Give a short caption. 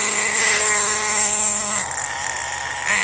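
Radio-controlled truck's motor revving up and down repeatedly, its pitch rising and falling in several runs as it drives.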